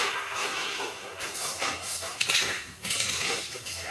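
Aerosol spray paint can hissing in several short bursts, with some clinking of cans and plastic caps.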